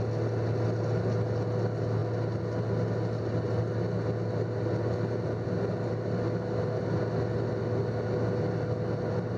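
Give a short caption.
Single-engine light aircraft's piston engine and propeller droning steadily, heard from inside the cabin during the climb after takeoff.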